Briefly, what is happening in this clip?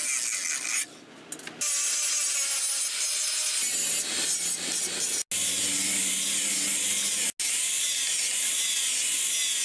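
Electric angle grinder with an abrasive disc grinding a steel axe head: steady grinding hiss over a motor whine that rises and dips, broken by a few very short gaps.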